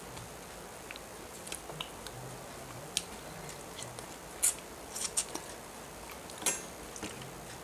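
A person eating rice and rohu fish curry by hand: quiet chewing and mouth smacks, with a few short sharp clicks, the loudest about four and a half and six and a half seconds in.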